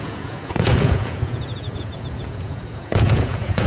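Aerial firework shells bursting overhead: sharp booms about a second in and twice more past three seconds, each trailing off in a rolling rumble.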